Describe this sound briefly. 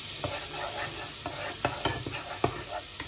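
Butter and black pepper sizzling in a nonstick pot while a spatula stirs it, with a steady hiss and irregular light knocks and scrapes of the spatula against the pot.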